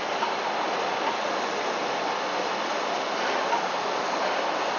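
LNER A4 Pacific steam locomotive being turned slowly on a railway turntable: a steady rushing noise with faint light clicks a little under once a second.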